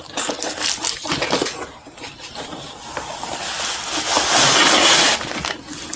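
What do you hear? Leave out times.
A cardboard diamond-painting kit box being opened by hand.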